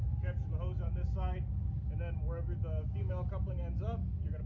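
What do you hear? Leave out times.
Fire hose being handled and folded on a concrete floor.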